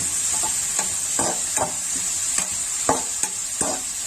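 Chopped onion leaves sizzling in hot coconut oil in a kadai, being stirred with a slotted spatula that scrapes and taps the pan about two or three times a second over the steady hiss. The greens are being sautéed until they wilt down.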